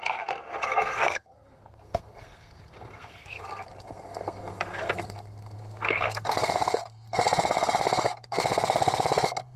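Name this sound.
airsoft gun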